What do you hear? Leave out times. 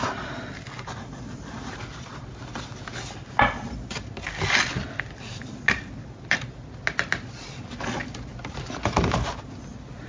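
Hands handling paper and card at a craft table: faint, intermittent rustling and scraping.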